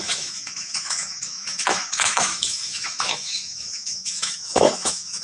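Dry fallen leaves crunching and crackling underfoot in a few sharp crunches, loudest in a quick cluster of three a little past one and a half seconds in and again near the end, over a steady high-pitched insect drone.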